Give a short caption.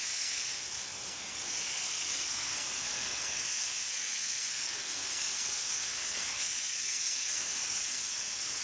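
ČSD 475.1 steam locomotive blowing off steam from its open cylinder drain cocks as it starts away: a loud, steady hiss throughout.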